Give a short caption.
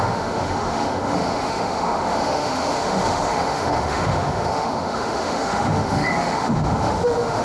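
Radio-controlled race cars running laps on an indoor carpet track: a steady whirring rumble of motors and tyres echoing around the hall, with a few dull thuds from cars landing or hitting the track edges.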